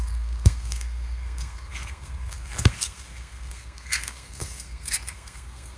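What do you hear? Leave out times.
Scattered sharp snaps and tearing sounds of mushroom picking on a mossy forest floor.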